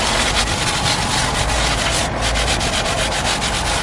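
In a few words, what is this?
wiping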